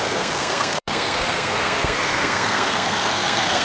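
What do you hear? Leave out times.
Rocky creek rushing over boulders in small rapids.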